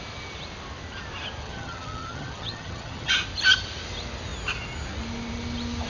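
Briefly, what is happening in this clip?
Birds chirping and calling over faint outdoor background noise.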